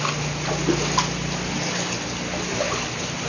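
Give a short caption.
Bare feet splashing step after step through shallow floodwater on a paved floor, over a steady hiss of heavy rain.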